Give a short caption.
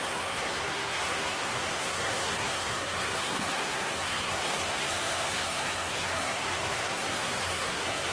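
Steady rushing noise of breaking surf, with a faint steady low drone from the inboard engines of wooden fishing boats pushing through the waves.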